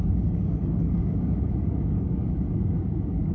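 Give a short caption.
An airliner's engines and wheels heard from inside the cabin during the landing rollout.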